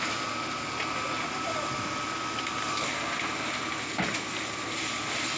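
Fire in burning garages: a steady rushing noise with a faint constant whine under it, and a few sharp cracks, the loudest about four seconds in.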